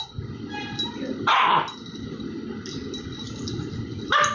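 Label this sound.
dog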